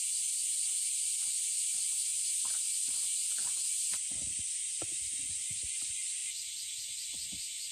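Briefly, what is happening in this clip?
A chorus of cicadas making a steady, high-pitched buzz.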